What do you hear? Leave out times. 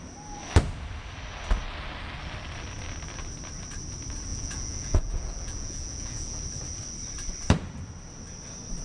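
Aerial firework shells bursting with sharp, irregularly spaced bangs, about seven of them.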